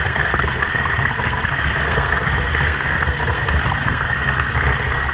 Sound effects > Objects / House appliances
A looping version of a recent hydrophone recording requested by a fellow member.
bathrrom, hydrophome, sink, tap, water